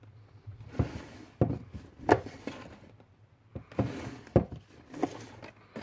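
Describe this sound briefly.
Plastic disc cases being slid off and back onto a wooden shelf: irregular sharp clicks and knocks of case against case and against the shelf, with short sliding rustles in between.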